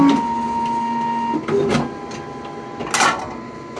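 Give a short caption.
Plastic ID-card printer running, its motors whining in steady tones that step down in pitch before stopping.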